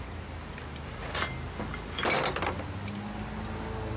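Steel wrench clinking and clanking against the nut and housing on a lawn mower engine's flywheel as the nut is worked loose: a small clatter about one and a half seconds in, then a louder clank about two seconds in, over a steady low hum.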